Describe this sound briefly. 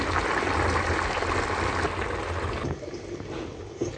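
Tuna and vegetables cooking in a metal pan on the stove, the sauce simmering with a steady bubbling hiss.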